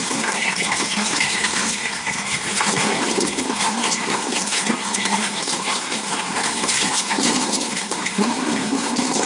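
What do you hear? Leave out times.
Water running from a tap and splashing into a sink as fresh garlic leaves are rinsed under it by hand.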